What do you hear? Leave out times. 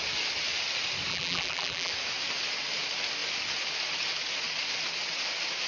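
Floodwater pouring down a rock face in a small waterfall and splashing onto stone below: a steady rushing.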